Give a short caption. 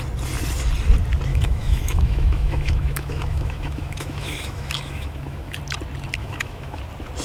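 Several people eating: chewing, with short clicks and scrapes of chopsticks against bowls and the cast-iron griddle lid, over a steady low rumble.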